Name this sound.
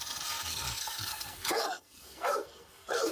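dog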